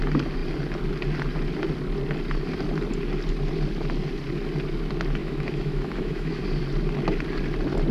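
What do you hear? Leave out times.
Mountain bike riding over a dirt forest trail.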